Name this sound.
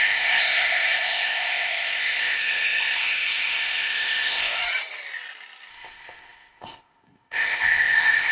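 circular saw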